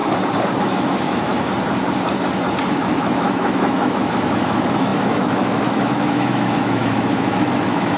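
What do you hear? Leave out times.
Gardner 8L3 eight-cylinder diesel engine running steadily, a dense, even clatter of rapid firing pulses.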